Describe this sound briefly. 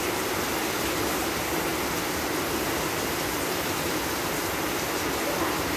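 Steady heavy rain falling, an even rushing hiss. A few brief faint chirps break through it.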